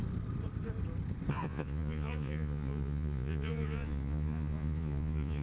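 Several motorcycle engines idling together, Harley-Davidson cruisers among them, as a steady low rumble. A rider laughs briefly about one and a half seconds in.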